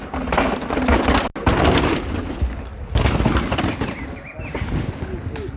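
Downhill mountain bike riding a loose, dry dirt trail: tyres skidding and crunching through the dirt in irregular bursts as the rider passes. The sound drops out for an instant about a second in.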